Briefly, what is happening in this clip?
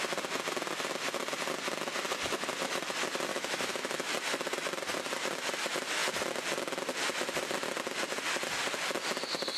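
Daylight fireworks barrage: a dense, continuous stream of shells bursting and crackling overhead.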